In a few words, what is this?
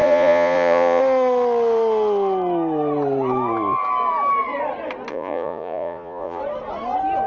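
narrator shout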